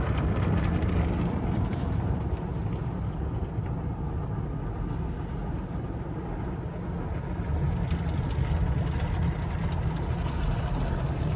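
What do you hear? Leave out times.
Automatic tunnel car wash heard from inside the car's cabin: water and foam spraying onto the glass and body while the wash machinery runs, a steady loud rushing noise that swells louder several times.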